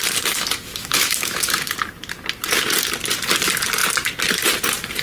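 Clear plastic bag of small metal hold-down clamps crinkling as it is handled and turned over in the hands, an irregular rustling crackle with a brief pause about one and a half seconds in.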